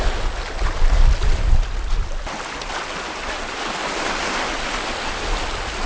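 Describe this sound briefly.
Small waves lapping and splashing against shoreline rocks, rising and falling in slow swells.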